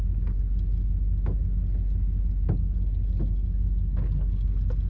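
Boat's outboard motor idling steadily, running on only one cylinder, with a few sharp knocks from boots stepping on the wooden boat.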